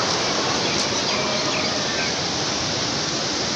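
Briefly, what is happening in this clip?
Steady hiss of light rain, with a few faint bird chirps.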